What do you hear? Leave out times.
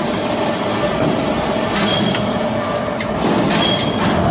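A small household baler running with a steady mechanical hum.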